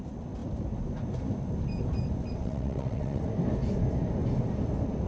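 Running noise of a PKP Intercity passenger train heard inside the carriage: a steady rumble that grows slightly louder. Three short high beeps sound about two seconds in.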